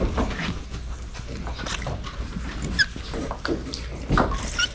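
Magnet-fishing rope being hand-hauled up out of the water over a wooden dock, with rustling, knocking and scraping, and a couple of short high squeaks about three seconds in and again near the end.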